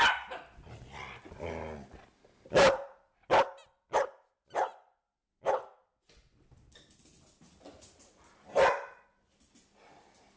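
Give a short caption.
Dogs barking in excited play: about twenty short, sharp barks at irregular intervals.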